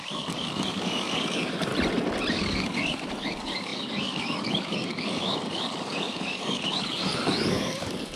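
Electric Traxxas RC monster truck whining, the pitch rising and falling over and over as the throttle is worked hard, with the tyres scrabbling and sliding on loose gravel.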